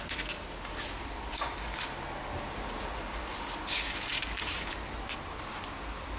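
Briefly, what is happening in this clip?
Paper pages of a comic book being turned by hand: a run of separate rustling swishes at irregular intervals, with a few sharp paper snaps.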